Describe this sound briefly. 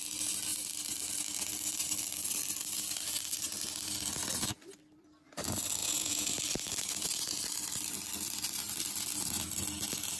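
Stick (arc) welding on rebar: the electrode's arc crackling and sizzling steadily, with the arc breaking off briefly a few times before restarting.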